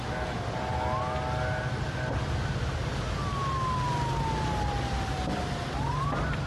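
Emergency vehicle siren wailing: the pitch rises, falls slowly over about three seconds and rises again near the end, over a steady low rumble. A few short sharp cracks come through in the second half.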